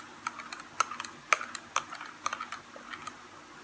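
Metal spoon clinking irregularly against the inside of a glass as a drink is stirred, light clinks about two or three a second.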